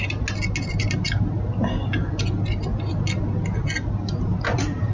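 Light metallic clicks and taps of stainless steel dental instruments against a small metal dish and each other as bone graft is loaded into a bone carrier. A quick cluster of clicks in the first second and a half, then scattered taps, the sharpest near the end.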